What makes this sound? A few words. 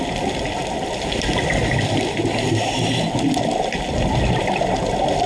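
scuba bubbles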